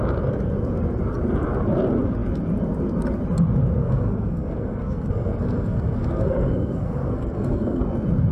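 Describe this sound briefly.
Continuous low rumble of submarine-launched cruise missiles' rocket motors as missiles break the sea surface and climb away one after another, swelling and easing.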